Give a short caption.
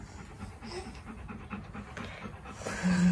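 Alaskan malamute panting, a run of quick breaths.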